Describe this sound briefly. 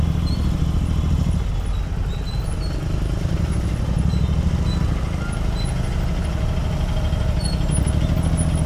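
Royal Enfield Continental GT 650's parallel-twin engine running with a deep, steady exhaust rumble as the motorcycle creeps through traffic.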